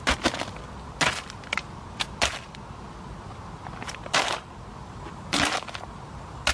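Food packages, a tin and bottles set down one after another on a crinkly plastic tarp groundsheet: about six sharp knocks with rustles, unevenly spaced.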